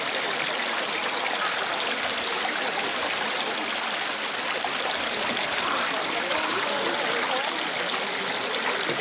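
Steady sound of running water.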